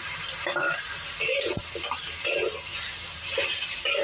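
Metal spatula scraping and stirring in a wok as chicken feet fry with freshly added spice paste, over a steady sizzle. The scrapes come roughly once a second, with one sharp click about one and a half seconds in.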